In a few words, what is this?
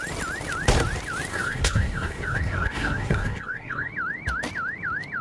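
car alarm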